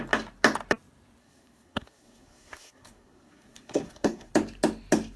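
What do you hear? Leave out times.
Small plastic toy figure tapping and clicking against a plastic toy playset.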